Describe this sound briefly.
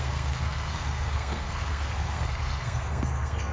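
Outdoor ambience with birds calling.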